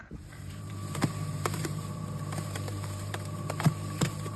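Electric paddle mixer churning a tub of mortar: a steady motor drone that starts just after the beginning, with scattered sharp knocks in the mix.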